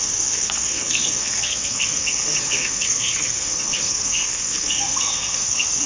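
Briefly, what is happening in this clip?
Steady, high-pitched drone of forest insects.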